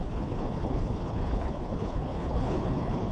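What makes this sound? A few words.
rally car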